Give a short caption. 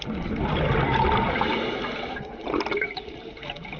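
Scuba diver breathing through a regulator underwater.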